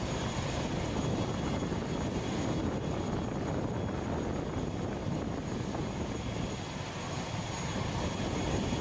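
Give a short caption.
Steady turbine whine and rush from a parked ATR 72-600 turboprop with an engine running at ground idle, thin high whistling tones held over a continuous roar.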